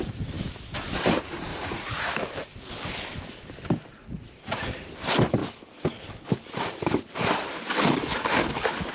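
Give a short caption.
Shovel digging and scraping through snow and slush in irregular strokes, clearing it from in front of a snowmobile's track that is stuck in slush.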